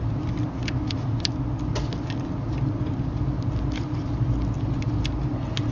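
Steady low hum with a scattering of small sharp clicks from fingers handling a Samsung Galaxy S5 replacement display and pressing its flex-cable connector onto the phone's board.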